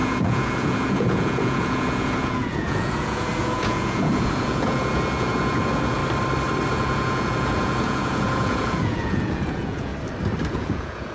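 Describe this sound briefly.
Garbage truck with a McNeilus front-loader body and a Curotto Can cart tipper, running under hydraulic load with a steady engine and pump whine as the arm lifts and dumps carts. Repeated clunks and knocks of plastic carts being wheeled and banged against the tipper.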